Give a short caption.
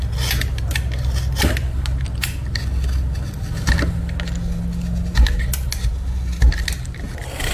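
A knife blade carving a wooden lure body, cutting off shavings in short, irregular strokes, with a few longer scraping cuts.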